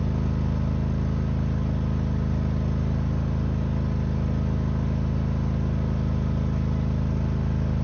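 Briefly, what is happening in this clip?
John Deere L130 Automatic lawn tractor's Kohler V-twin engine running steadily and evenly at a constant speed, in good running order.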